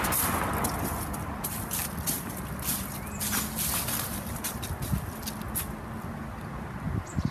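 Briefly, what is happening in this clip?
Footsteps crunching and crackling through dry fallen leaves as someone walks around a parked car, over a steady low rumble.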